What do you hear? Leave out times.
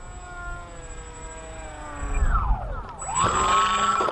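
Electric motor and propeller of a foam RC F-16 park jet whining in several tones that drift in pitch as it makes a low landing pass.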